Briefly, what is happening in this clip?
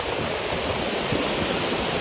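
Ocean surf breaking and washing over a rocky shore, with wind buffeting the microphone.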